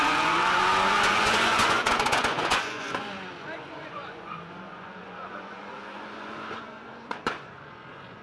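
Two drag-racing street cars launching from the start line, engines revving hard with pitch climbing and dropping back at each gear change, then fading as they pull away down the strip. A single sharp pop comes about seven seconds in.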